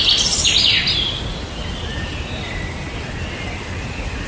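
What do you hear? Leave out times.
Birds calling.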